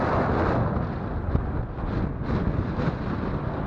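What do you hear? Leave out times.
Airflow buffeting the camera's microphone in paraglider flight: a loud, steady rush that swells and dips.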